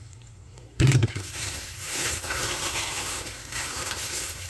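A sudden thump about a second in, then a crackly rustling of cucumber leaves and stems brushing against the phone as it pushes through the plants.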